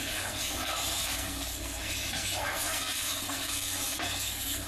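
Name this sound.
frying food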